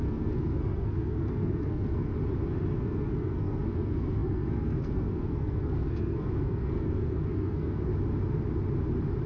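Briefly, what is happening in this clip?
Steady in-flight cabin noise of an Airbus A220 heard beside the wing: a constant low rumble from its Pratt & Whitney PW1500G geared turbofan engines and the airflow, with a steady low hum underneath.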